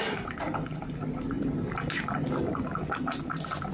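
Lechon paksiw braising liquid bubbling at a simmer in an uncovered pot, with many small irregular pops. A brief burst of noise comes at the very start.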